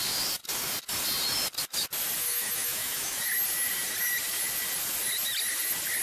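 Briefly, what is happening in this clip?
Woodworking power tools running on wood in a string of short clips.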